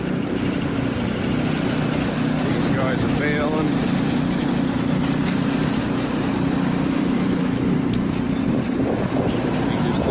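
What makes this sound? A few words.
vehicle engine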